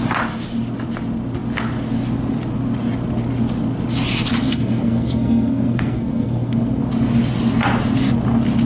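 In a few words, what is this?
book pages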